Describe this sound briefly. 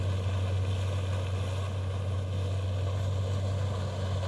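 Diesel engines of a John Deere 3522 sugarcane harvester and the tractor hauling its cane wagon running steadily under harvesting load, a continuous low drone with a constant hum and no change in pitch.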